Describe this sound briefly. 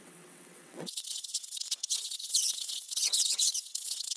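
A wrench turning a long bolt out of a cramped spot on a truck's dash.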